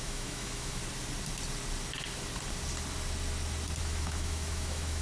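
A few scattered computer mouse clicks over a steady low hum.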